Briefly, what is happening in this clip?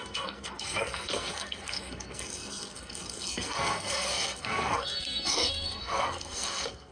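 A person slurping spicy wide noodles in sauce at close range, with chewing and wet mouth sounds between.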